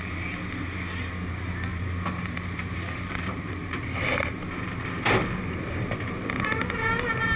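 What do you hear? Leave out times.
Gondola cabin moving through the lift station.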